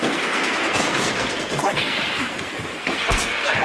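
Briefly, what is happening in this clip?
Sustained rapid gunfire: machine-gun and rifle shots running together in a dense barrage.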